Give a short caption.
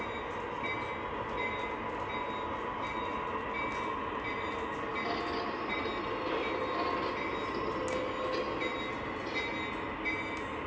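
O scale model trains running on a three-rail layout: a steady whirr and rattle of wheels and motors on the track.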